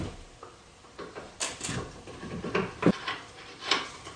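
Light, irregular metallic clicks and knocks as a BC Racing coilover and its mounting hardware are handled and fitted into a car's front suspension.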